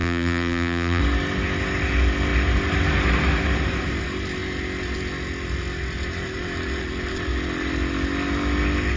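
Dual-sport motorcycle engine running steadily while riding along a dirt track, its note shifting slightly in pitch, with wind rumbling on the microphone.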